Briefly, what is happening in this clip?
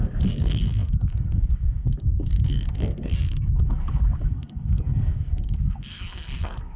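Conventional fishing reel being cranked to reel in a hooked fish, its gears whirring in repeated spurts, over a steady low rumble.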